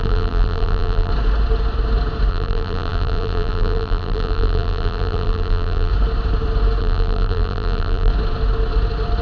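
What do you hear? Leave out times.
A vehicle running at a steady pace, with engine drone and road noise: a low rumble and a few steady tones that do not change.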